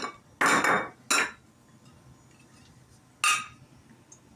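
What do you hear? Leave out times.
A metal spoon clinking and scraping against ceramic bowls and a yogurt jar as thick yogurt is scooped and served: scattered short, sharp clinks and knocks.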